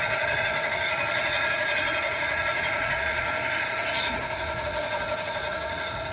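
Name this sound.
potter's wheel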